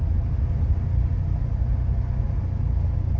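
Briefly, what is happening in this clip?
A road vehicle driving through city streets: a steady low rumble of engine and road noise that swells slightly a few times.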